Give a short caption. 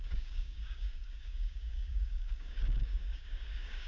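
Wind buffeting the action camera's microphone as a steady low rumble, over the hiss of a snowboard sliding and scraping across firm snow.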